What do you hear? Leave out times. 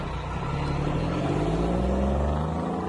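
Lorry tractor unit's diesel engine accelerating as it pulls away, its pitch rising.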